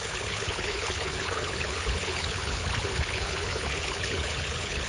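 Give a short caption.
Water trickling and running steadily in a small rock-lined stream, with a few low bumps on the microphone.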